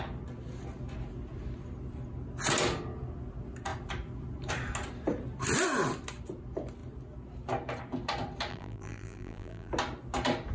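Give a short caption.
Scattered metallic clinks and scrapes of a socket tool on the steel nut and bolt of a washing-machine tub's hose clamp, a handful of sharper clacks apart from the rest with quieter fiddling between them. The socket is not gripping the nut well.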